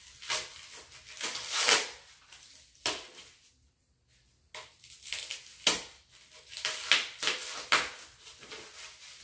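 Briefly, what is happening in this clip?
Rustling and crinkling of protective foam and paper wrap being pulled off a carbon-fibre bike frame: irregular handling noises, swishes and crackles.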